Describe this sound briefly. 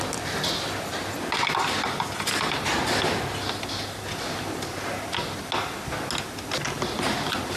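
Scattered light clicks and taps of small hard parts being handled, irregular rather than rhythmic.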